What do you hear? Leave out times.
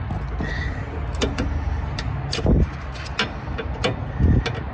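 Scattered light metallic clicks and taps as a cotter pin is twisted over on a ball-joint nut.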